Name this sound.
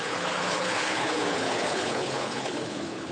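race cars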